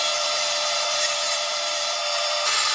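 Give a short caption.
SawStop 1.75 hp Professional Cabinet Saw running and ripping a long wooden strip.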